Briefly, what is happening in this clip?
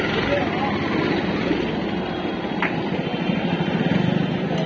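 Busy street ambience: steady motor traffic and the chatter of passers-by.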